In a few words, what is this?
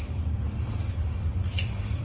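man grunting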